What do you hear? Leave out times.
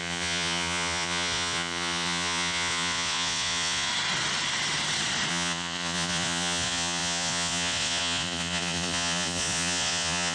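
Jet airliner engines.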